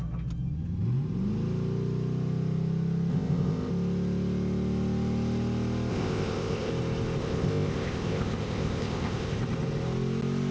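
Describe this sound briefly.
Turbocharged 4.8 L LS V8 on a drag pass.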